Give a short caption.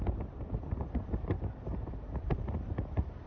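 Wind buffeting the microphone of a phone filming from a moving car at motorway speed, a dense rushing noise full of irregular crackles, over the low rumble of the car on the road.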